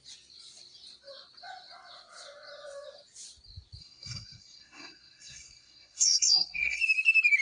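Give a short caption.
Brown-chested jungle flycatcher singing in full voice.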